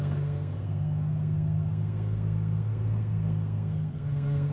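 Diesel engine of a Tosa Kuroshio Railway 9640-series railcar under power as the train gathers speed out of the station, heard from inside the car. A steady low drone shifts in pitch about a second in and again near four seconds.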